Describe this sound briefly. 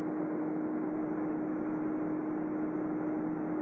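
Steady cabin noise inside an Airbus A330 airliner in flight: the constant rush of engines and airflow, with a steady hum running through it.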